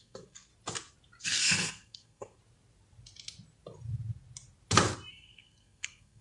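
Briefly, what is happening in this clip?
A knife blade cutting through a dry bar of soap.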